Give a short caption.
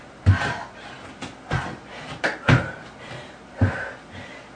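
A woman breathing hard in short, breathy exhales while doing curtsy burpees.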